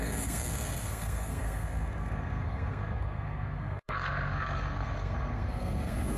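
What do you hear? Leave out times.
Human-powered recumbent trikes and a velomobile rolling on tarmac over a steady low rumble, with no engine sound.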